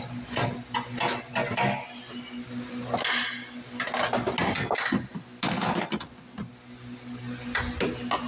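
Aluminium cylinder head of a 5.7 Hemi being set down and shifted into place on the engine block: a string of irregular metal knocks and clinks, the loudest about five and a half seconds in, over a steady low hum.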